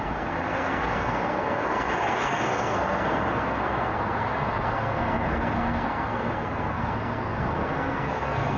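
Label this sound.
street traffic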